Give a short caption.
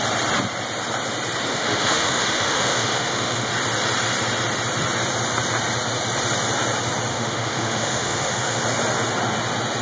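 A vehicle engine idling under a steady hiss.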